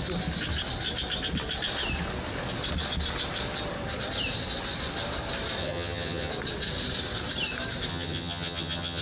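Insects chirping in rapid pulsed trills that come and go, over a steady high-pitched drone, with a few short falling chirps mixed in.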